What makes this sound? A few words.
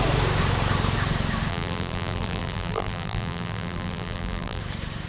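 bird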